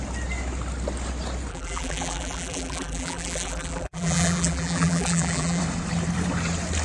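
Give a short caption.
Open-air seaside ambience.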